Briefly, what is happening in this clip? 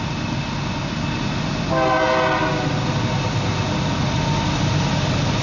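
Diesel freight train running with a steady low rumble, sounding two short horn blasts.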